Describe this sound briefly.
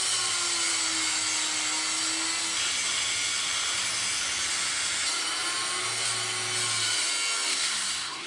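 Angle grinder cutting through old metal water pipe, sparks flying.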